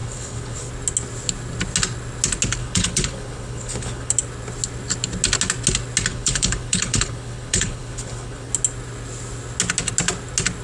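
Typing on a computer keyboard: quick clusters of keystrokes with short pauses between them, over a faint steady hum.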